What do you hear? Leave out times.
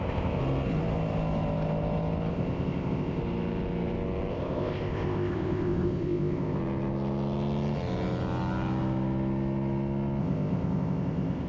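Sport motorcycle engine heard onboard at speed on a racetrack, its note rising and falling with the throttle and jumping abruptly in pitch several times as gears change, over steady wind noise.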